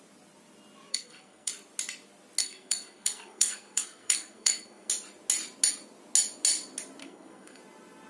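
Metal spoon clinking and scraping against a glass bowl, about sixteen sharp clicks two to three a second, as yogurt is scooped out. The clinking stops about a second before the end.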